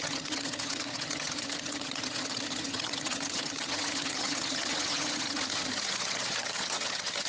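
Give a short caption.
Heavy rain falling steadily.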